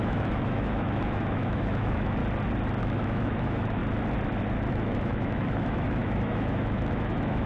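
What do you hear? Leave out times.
Microlight trike's engine and pusher propeller running at steady cruise power in flight, a loud, even drone that holds one pitch throughout.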